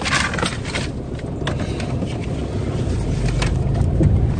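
Car engine running, heard from inside the cabin as a steady low rumble that grows a little louder about three seconds in as the car moves off. A few light clicks are heard over it.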